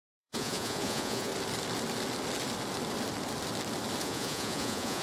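Heavy rain on a moving car, with tyres hissing through water on a wet highway, heard from inside the car: a steady rush of noise that cuts in suddenly just under half a second in, after dead silence.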